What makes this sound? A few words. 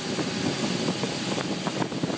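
boat engine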